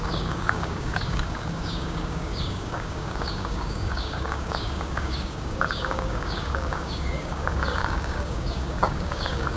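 A small bird chirping repeatedly, short high falling notes about twice a second, over a low steady outdoor rumble with scattered light knocks.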